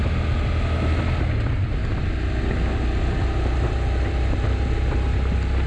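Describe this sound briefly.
Honda NC750X's parallel-twin engine running steadily at cruising speed, with wind noise over the microphone.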